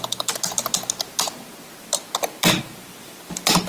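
Computer keyboard keys clicking as text is deleted and typed in a code editor: a fast run of keystrokes in the first second, then several separate, sharper key presses.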